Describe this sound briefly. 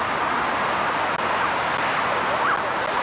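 Steady engine noise of heavy machinery: a mobile crane's diesel engine running while it hoists an armoured vehicle, with no separate knocks or clanks standing out.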